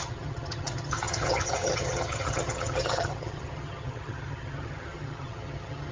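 Half a cup of water poured into a kadai of thick dates-and-banana payasam mixture: a soft pour lasting about two seconds, starting about a second in.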